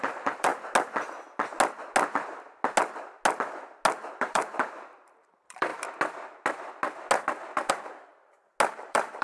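Semi-automatic pistol firing rapid strings of shots, many in quick pairs about a quarter second apart, each shot with a short ring after it. The firing breaks off twice for a moment.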